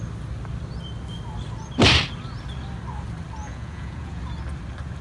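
A fishing rod swung hard in a cast: one sharp whoosh about two seconds in. Birds chirp throughout over a low steady rumble.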